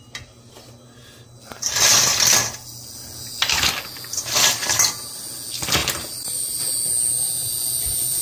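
An induction hob's touch panel beeps once; then octopus pieces are dropped into a small stainless-steel saucepan of water, splashing in four loud bursts. After that a steady high whine with a hiss sets in as the hob heats the pan.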